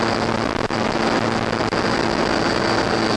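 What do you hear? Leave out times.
Electric motor and propeller of a Durafly Tundra RC plane running at a steady throttle in flight, heard from an onboard camera: a steady hum with a thin high whine, over rushing airflow noise.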